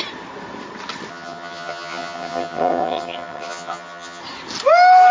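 Wind and sea noise on a boat's deck as a hooked tuna splashes alongside. About four and a half seconds in, a loud, drawn-out yell starts and holds one pitch.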